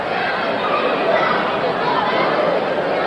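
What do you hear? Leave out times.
Arena crowd chatter: a steady murmur of many overlapping voices in a large hall, with no single voice standing out.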